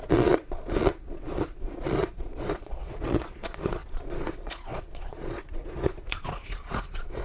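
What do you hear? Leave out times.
Close-miked crunching bites and chewing of a frozen purple treat: a dense, uneven run of crisp crunches and crackles.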